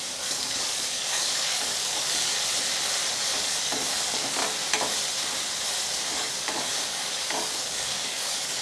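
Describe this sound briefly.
Ginger-garlic paste sizzling as it fries in hot oil with onions in a kadhai, being stirred with a metal spoon that scrapes the pan now and then.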